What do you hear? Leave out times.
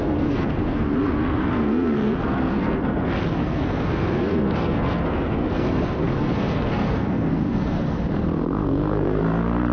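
Motocross bike engine revving hard, its pitch rising and falling again and again as the rider opens and closes the throttle.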